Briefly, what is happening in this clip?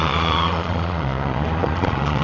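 Road traffic rumbling steadily.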